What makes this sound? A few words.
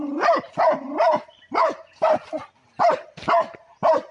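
dog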